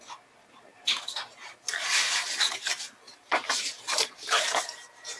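Paper pages being leafed through and rustled close to a microphone: a run of crinkling noise starting about half a second in, followed by a few sharp page flips.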